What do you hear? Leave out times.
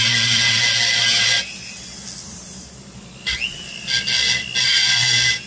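A Foredom flexible-shaft rotary tool's burr grinds the soft crankcase of a vintage Homelite XL922 chainsaw in short repeated passes, trenching the case transfer passages to match enlarged ports.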